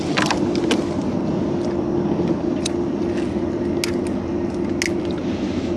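A small boat engine running steadily at an even pitch, with a few sharp clicks or knocks now and then.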